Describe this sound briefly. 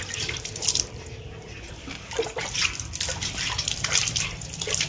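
Water splashing and dripping in a steel bucket as hands are washed in it, in irregular splashes: washing up before milking a cow by hand.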